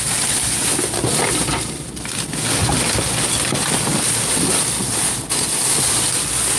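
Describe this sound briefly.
Plastic bags crinkling and rustling as hands dig through bagged merchandise and cardboard boxes, with an irregular run of small crackles.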